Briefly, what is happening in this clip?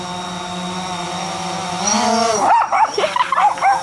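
Bichon frise barking and yipping in short bursts at a hovering DJI Phantom 4 quadcopter.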